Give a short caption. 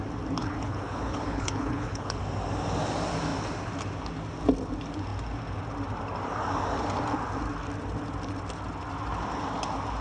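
Indistinct chatter from a group of road cyclists over the steady hum of nearby road traffic.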